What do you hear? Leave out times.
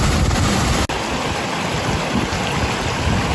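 Steady rush of water from a small waterfall falling into a rocky pool.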